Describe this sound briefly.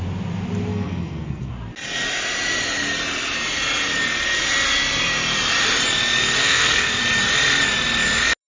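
Electric rotary car polisher running on the paintwork, applying the first coat of wax polish.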